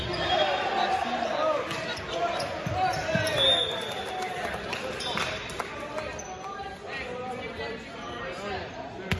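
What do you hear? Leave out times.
Volleyball being bounced on a hardwood gym floor and hit, in sharp single knocks, amid players' voices and calls, all echoing in a large gymnasium. A few brief high squeaks come through now and then.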